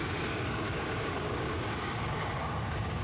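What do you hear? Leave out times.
Airbus A321-211's twin CFM56-5B turbofan engines spooling up to takeoff thrust.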